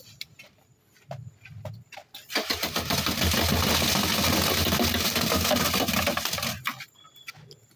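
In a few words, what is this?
concrete pouring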